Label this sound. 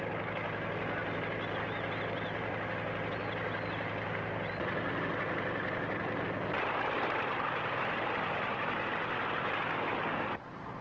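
aircraft engine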